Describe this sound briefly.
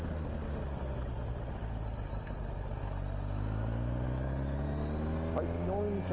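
Motorcycle engine running on the road under a rush of wind noise.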